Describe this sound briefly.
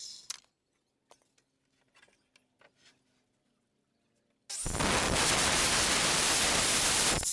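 Handheld electric circular saw cutting along a wooden board.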